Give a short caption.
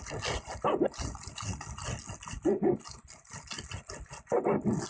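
A knife saws through stacked slices of soft white sandwich bread to trim off the crusts.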